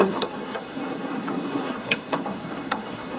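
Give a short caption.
Scattered light clicks and knocks of a steel hand reamer and other metal tools being handled at a metal lathe, over a low rustle.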